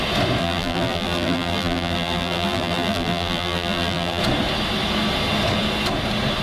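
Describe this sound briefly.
Steam locomotive No. 734, a 2-8-0 Consolidation, approaching under steam: a regular beat of exhaust chuffs over a steady hiss of steam and running noise.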